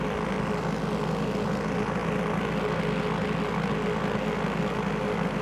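Electric car polisher running steadily with an even hum, its upturned wool pad spinning pool balls around a towel-lined bucket to polish them.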